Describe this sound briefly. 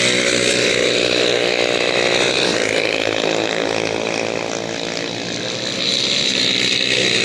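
Engines of 1950s–60s racing motorcycles, Nortons and the like, at speed on the circuit.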